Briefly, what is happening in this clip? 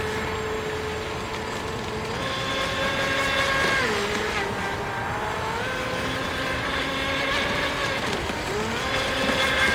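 Radio-controlled model jet ski's brushless outrunner motor, on a 4S LiPo with a flex-shaft drive, whining steadily as it runs on the water. Its pitch dips and climbs back several times as the throttle changes.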